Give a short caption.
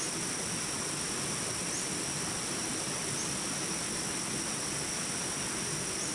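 Steady rush of water over rocks in a small stream's rapids.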